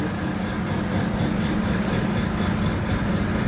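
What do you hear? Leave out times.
Tugboat engine running steadily: a heavy, even drone with a fast, regular light ticking on top.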